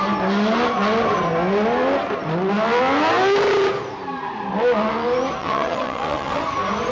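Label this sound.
drift car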